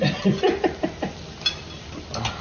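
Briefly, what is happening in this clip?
Close-miked eating sounds: wordless, pleased humming vocalisations and wet mouth smacks and clicks while chewing.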